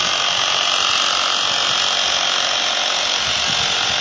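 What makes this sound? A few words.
motor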